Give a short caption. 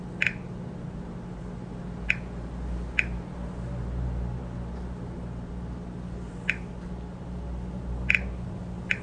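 Short clicks of keys being tapped one at a time on a Smartmatic vote counting machine's touchscreen keyboard, about nine at uneven intervals, over a steady low hum.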